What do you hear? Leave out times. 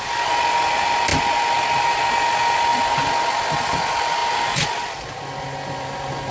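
A handheld hair dryer blows with a steady whine, heating vinyl wrap on a car hood.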